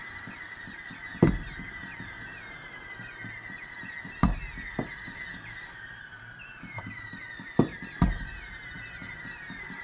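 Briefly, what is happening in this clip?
Fireworks close by: a ground-launched firework throwing up a column of sparks gives a continuous high whistling made of many short falling notes. About a dozen sharp bangs sound at irregular moments.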